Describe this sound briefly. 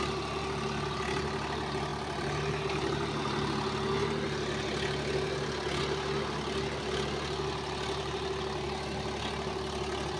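Swaraj 742 FE tractor's three-cylinder diesel engine running steadily under load while driving a rotavator through the soil.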